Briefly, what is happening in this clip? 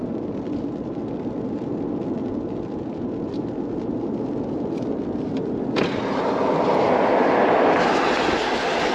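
Steady road noise inside a car's cabin as it drives on a wet road in rain: tyres on the wet surface and the engine, with a few light ticks.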